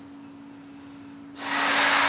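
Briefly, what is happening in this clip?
A man blowing up a latex balloon by mouth: a short puff.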